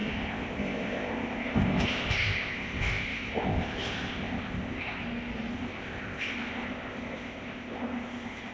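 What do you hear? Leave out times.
Ice hockey being played: a steady rumble of skates on the ice under a low, constant rink hum, with a few sharp knocks of sticks and puck.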